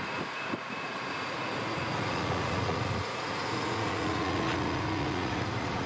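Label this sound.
track machine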